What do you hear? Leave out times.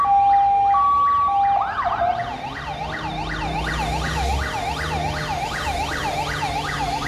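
Emergency vehicle siren sounding a two-tone hi-lo pattern.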